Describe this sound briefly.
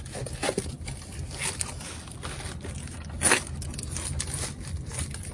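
Knife cutting and prying open a cardboard box: scraping, tearing and crackling of cardboard and paper wrapping.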